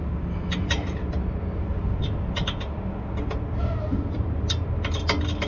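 A steel wrench clicking and clinking on the mounting nuts of a truck air spring as they are turned, in scattered sharp metal clicks that come more thickly near the end, over a steady low hum.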